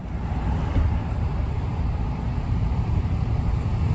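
Diesel dump truck passing close alongside, heard from inside a car: a steady low engine rumble with road noise that comes in suddenly at the start and stays loud.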